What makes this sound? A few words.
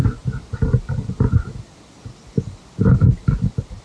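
breathing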